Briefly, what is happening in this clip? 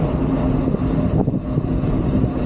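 Wind rushing over the microphone of a camera on a moving bicycle: a loud, steady low rumble.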